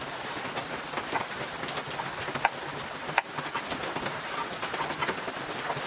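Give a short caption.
Steady rain falling, with a few scattered sharp clicks.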